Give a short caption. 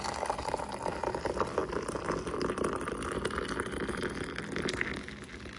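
Water poured in a steady stream from an electric kettle into a silver metal teapot over dried oregano, filling the pot.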